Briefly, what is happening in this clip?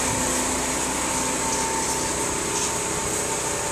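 A small engine running steadily at an even speed, with a thin steady tone above it.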